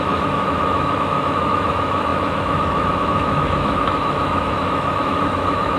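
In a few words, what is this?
motor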